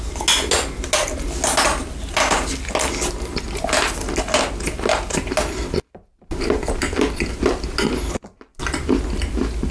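Close-miked biting and chewing of a hollow white chocolate egg shell: a dense run of crisp cracks and crunches as the hard chocolate breaks between the teeth. Two short gaps of dead silence break it about six and eight and a half seconds in.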